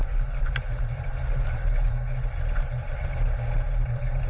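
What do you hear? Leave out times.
Race car's engine idling with a deep, fluttering rumble, heard from a camera mounted low on the car's side, growing steadily louder throughout.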